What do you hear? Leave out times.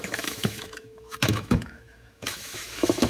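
Hands rummaging through a cluttered cabinet: rustling and shuffling of containers and packages, with several sharp knocks of things bumping together.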